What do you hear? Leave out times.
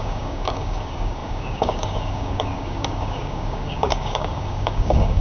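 Scattered sharp clicks and taps of a small metal pick tool prying at plastic retaining clips on the plastic engine-bay cover, over a low steady hum.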